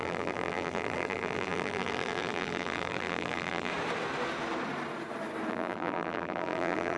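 Pacific National H-class diesel locomotive H1, running light engine with no train behind it, passing close by: a loud, steady run of the diesel engine and wheels on the rails.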